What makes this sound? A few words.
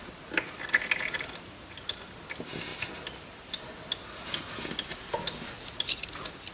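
draining oil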